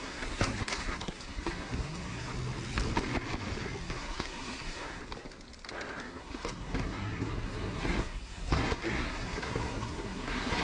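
Mountain bike riding fast downhill: knobby tyres rolling and scrubbing over a dirt trail, then clattering across the planks of a wooden boardwalk in the second half, with sharp knocks from bumps and bike rattle over a steady rushing noise.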